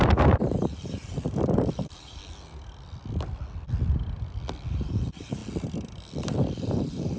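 Wind buffeting the microphone loudly for the first half-second, then a BMX bike's tyres rolling on concrete in swelling rushes, with a few sharp knocks as the bike hits and lands off the concrete ramps. Gusts of wind on the microphone run under it.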